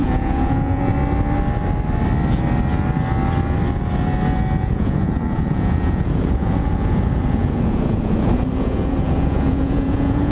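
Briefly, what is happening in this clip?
Kawasaki Ninja 300 SE's parallel-twin engine under way.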